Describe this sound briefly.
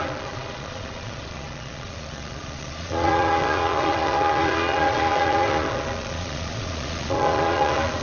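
CSX diesel freight locomotive's multi-chime air horn sounding long, long, short, long, the grade-crossing signal, over the low rumble of the engines. After the last blast the lead locomotives pass close by, with rising engine and wheel noise.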